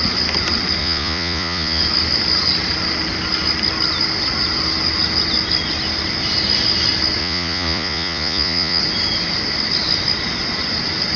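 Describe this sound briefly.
Insects trilling in a steady, unbroken high-pitched chorus over a faint low background rumble.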